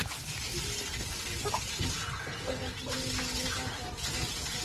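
Steady rushing hiss of outdoor background noise, swelling briefly about two and a half seconds in, with a few faint short tones.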